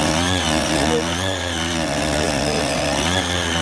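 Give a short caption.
Small air-cooled two-stroke mini tiller engine running under load as its tines churn soil frozen beneath the surface, its speed rising and falling continually as the blades dig in and free up.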